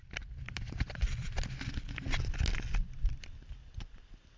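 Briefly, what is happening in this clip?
Mountain bike rolling downhill on a paved lane, rattling and clicking sharply over bumps, with wind rumbling on the microphone.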